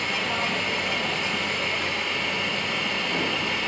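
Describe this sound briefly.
5-axis dental CAD/CAM milling machine running: its high-speed spindle gives a steady, high-pitched hiss as the bur mills a dental arch out of a white disc.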